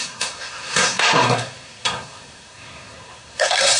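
A metal tablespoon scooping baking soda and tipping it into a plastic cup: several short clinks and scrapes of the spoon, the loudest about half a second in, and a short scraping rush of powder into the cup near the end.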